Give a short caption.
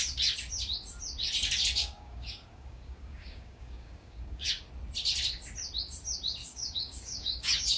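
Small songbirds chirping.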